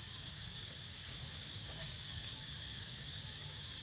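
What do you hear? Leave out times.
Cicada chorus: a steady, high-pitched buzz that never lets up, over a low rumble.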